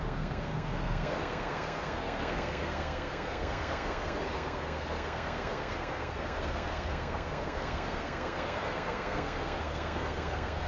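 Steady outdoor sea ambience: wind buffeting the microphone and the wash of waves, with a low steady hum underneath.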